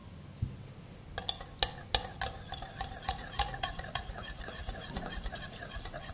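Wire whisk beating a curd mixture in a glass mixing bowl: rapid clinking of the wires against the glass, starting about one and a half seconds in.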